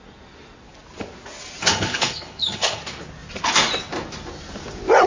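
Knocks and rattles of something being handled, then a dog barking twice in quick succession near the end.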